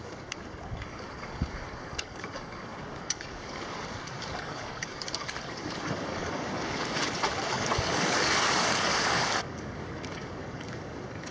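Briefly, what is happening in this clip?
Water sloshing and gurgling, with rumbling wind on the microphone and several sharp knocks.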